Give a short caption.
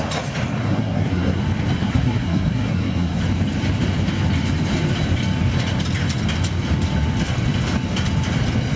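Empty steel flat wagons of a freight train rolling steadily past, the wheels clacking over the rails over a continuous low rumble.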